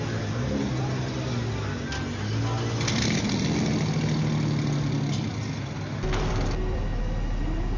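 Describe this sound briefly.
Twin-turbo V6 of a 1200 hp Nissan GT-R R35 race car running loud, its pitch rising and falling with throttle.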